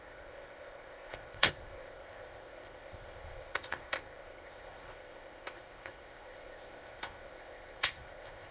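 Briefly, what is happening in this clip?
Scattered metallic clicks and clinks of two steel open-end wrenches on a router's collet nut and shaft, being fitted and worked to loosen the nut.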